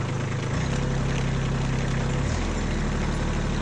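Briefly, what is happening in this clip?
Kubota B2601 compact tractor's three-cylinder diesel engine running steadily while parked, powering the rear broadcast spreader.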